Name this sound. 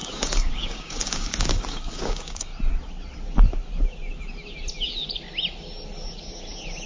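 turkey call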